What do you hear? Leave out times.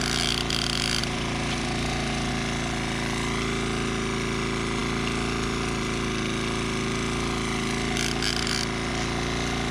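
Small outboard motor running steadily at low speed, a constant rattling hum, with scattered short clicks here and there.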